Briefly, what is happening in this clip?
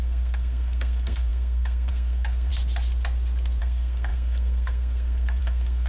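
Stylus on a tablet screen while handwriting: a scatter of faint light ticks and taps, with short bursts of scratchy strokes, over a steady low hum.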